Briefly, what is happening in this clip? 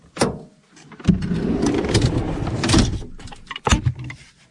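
A vehicle's rear door and a 12-volt camping fridge's lid opening and shutting with a series of knocks and thunks.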